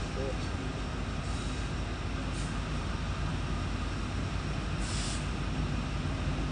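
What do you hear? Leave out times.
Approaching Norfolk Southern loaded coal train, led by diesel-electric locomotives: a steady low rumble that slowly grows louder as the train nears. A few brief, faint high squeaks sound over it.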